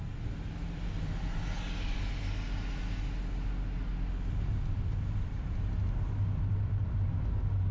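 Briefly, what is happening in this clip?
Car cabin noise as the car gets under way.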